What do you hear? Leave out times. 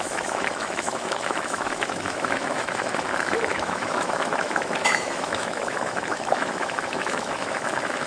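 Kimchi stew bubbling at a steady boil in a pot on a tabletop burner.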